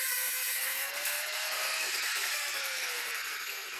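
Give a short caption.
Electric angle grinder cutting into a bicycle frame bar: a loud, steady high whine with a harsh grinding hiss, its pitch sagging a few times as the disc bites.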